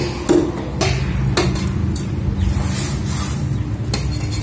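A few sharp light clicks of food and fingers against a stainless-steel mixer jar as a coarse ground mixture is dropped in by hand, then a faint dry rustle as powdered jaggery is tipped into the jar.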